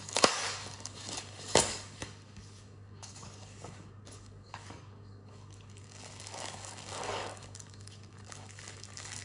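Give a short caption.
A styrofoam shipping box being handled and opened and a plastic-wrapped pack of raw salmon roe lifted out: scattered sharp knocks and scrapes of the foam and crinkling of plastic, under a faint steady low hum.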